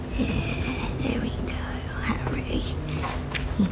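A woman's quiet laugh, then breathy whispering under her breath.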